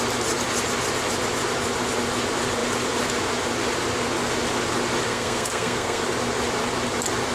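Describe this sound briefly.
Steady whir of a motor-driven fan with a low hum, even throughout. A few faint light ticks of small hand tools on the metal cylinder head sit on top of it.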